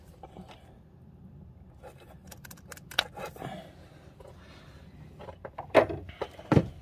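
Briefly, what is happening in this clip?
Scattered sharp clicks and light rattling of hand work on small wiring: crimp connectors and a hand tool being handled, and connectors pushed onto the terminals of a winch contactor.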